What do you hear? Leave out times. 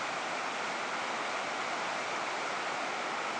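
Artificial waterfalls of the Mirage volcano cascading over rockwork into its lagoon.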